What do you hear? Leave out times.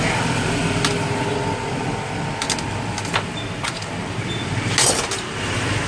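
Busy street ambience: a steady rumble of road traffic with faint chatter of people in the background and a few sharp clicks.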